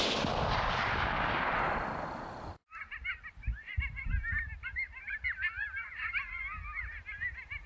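A single rifle shot about a third of half a second in, its report rolling away over about two and a half seconds. Then, after a sudden cut, a dense chorus of many short, overlapping animal calls.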